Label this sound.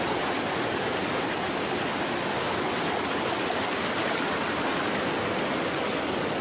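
river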